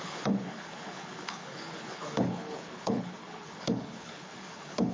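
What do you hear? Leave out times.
Cleaver chopping monkfish on a wooden chopping block.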